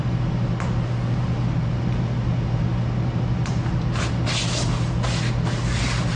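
A steady low mechanical hum runs throughout. Over it, from about four seconds in, come several short bursts of rustling and scraping as the waterproof hunting bibs' fabric and side fastenings are worked.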